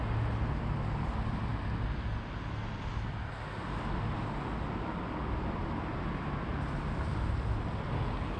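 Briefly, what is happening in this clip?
Street traffic: a steady hum of engines and tyres, with several cars passing that swell and fade.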